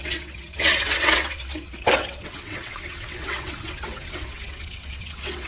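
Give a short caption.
Water running and splashing as dishes are washed and rinsed by hand, with a few sharp knocks.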